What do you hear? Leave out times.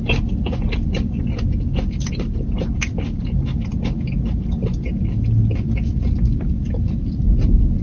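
Mouth chewing and crunching a crispy fried cauliflower bite, with many small crackling crunches throughout.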